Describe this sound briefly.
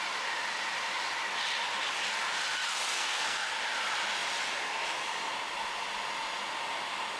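Heat gun blowing hot air: a steady, rushing hiss of its fan and airflow, swelling a little now and then.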